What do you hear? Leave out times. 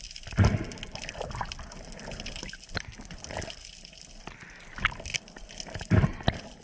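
Underwater water noise picked up through an action camera's housing: a steady swishing and bubbling of moving water.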